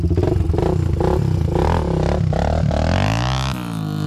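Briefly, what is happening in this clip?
A 300cc sport ATV engine being ridden hard, its revs rising and falling again and again as the throttle is worked for wheelies.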